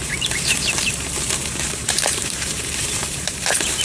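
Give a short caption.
Knife slicing garlic cloves on a round wooden chopping block: a dozen or so sharp knocks of the blade against the wood at irregular intervals. Birds chirp in short rapid trills in the background.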